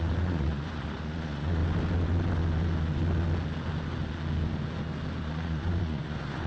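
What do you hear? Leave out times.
Quadcopter electric motors and propellers running, a steady hum picked up by the drone's own onboard camera.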